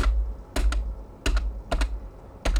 Sound effects > Objects / House appliances
COMTelph-Blue Snowball Microphone, CU Landline Pushbutton, Buttons Pushed Nicholas Judy TDC
Buttons being pressed from a landline pushbutton telephone. Singles and multiples.
multiple, foley, Blue-Snowball, buttons, button, phone, landline-pushbutton-telephone, pushbutton, telephone, Blue-brand, landline, press, single